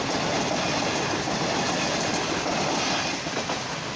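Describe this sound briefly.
A diesel-hauled passenger train running through at speed: a long, steady rush of coach wheels clattering over the rail joints.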